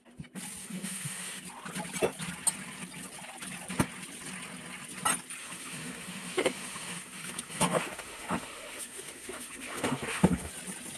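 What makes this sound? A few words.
kitchen sink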